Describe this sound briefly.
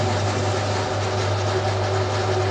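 Metal lathe running with its chuck spinning, a steady motor hum under a hiss.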